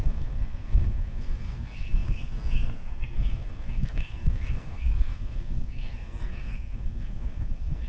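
Birds chirping in short, repeated calls over a low rumbling noise on the microphone, with a couple of soft thumps about halfway through.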